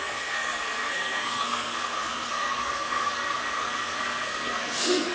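Handheld heat gun running steadily, its fan blowing hot air with a steady whine, warming a WoodUbend wood moulding to soften it and make it flexible.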